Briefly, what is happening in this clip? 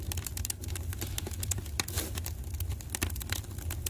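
Wood fire crackling and popping: a dense, irregular stream of snaps over a low steady rumble.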